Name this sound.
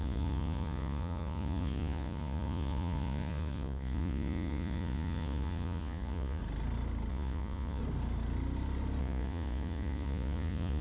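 engine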